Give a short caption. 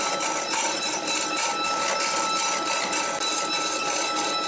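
Wood lathe running with a steady high whine while a hand-held turning gouge shaves a spinning log blank, a continuous scraping hiss of wood being cut.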